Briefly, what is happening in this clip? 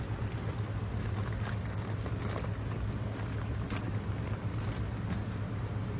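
Scattered light clicks and rustles, irregular and close, over a steady low hum.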